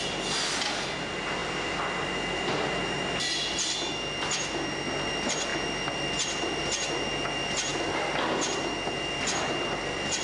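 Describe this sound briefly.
CNC wood-cutting and sorting line running: a steady machine hum with a constant high whine, broken by regular sharp clicks and short bursts of air hiss from the pneumatic kickers along the sorting conveyor.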